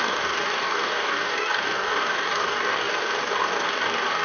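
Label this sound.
film projector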